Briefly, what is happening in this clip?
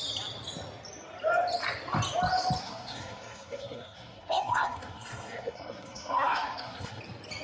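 Basketball being dribbled and bouncing on a hardwood gym floor in irregular sharp thuds, echoing in a large hall.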